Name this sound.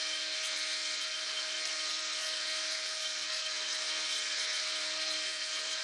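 drill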